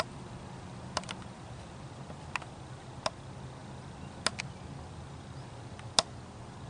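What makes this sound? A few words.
clicks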